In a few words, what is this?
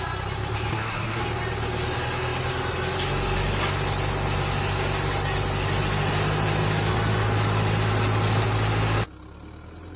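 tractor engine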